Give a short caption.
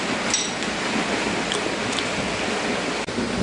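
Portable butane gas stove burner hissing steadily under a pot.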